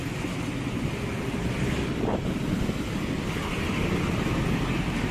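Street traffic: a steady hum of passing vehicles, with wind on the microphone, getting a little louder over the last couple of seconds.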